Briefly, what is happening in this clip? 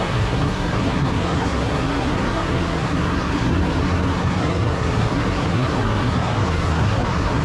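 Steady city-street background noise with a low rumble.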